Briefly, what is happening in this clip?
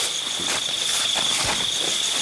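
Night insects, crickets or similar, trilling in a steady high chorus with a faint pulsing note above it. Scattered rustles and clicks.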